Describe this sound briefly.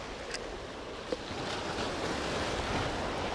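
Sea waves washing against a rocky shore.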